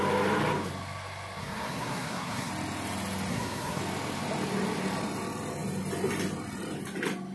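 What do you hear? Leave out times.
STN8000A automatic pocket-setting sewing machine running steadily as its lockstitch head sews a pocket onto a fabric panel.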